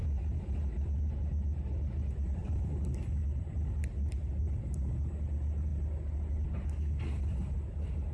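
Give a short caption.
Passenger train rolling slowly out of a station, heard from the rear of the last carriage: a steady low rumble.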